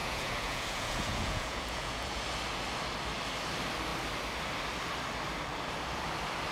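Steady traffic noise from a busy motorway: cars and lorries passing on slushy lanes, with a slight swell about a second in as a vehicle goes by, and wind rumbling on the microphone.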